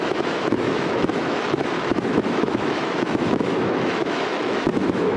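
Cake fireworks firing in a dense, rapid crackle of many small bangs and pops: the closing volley of the display.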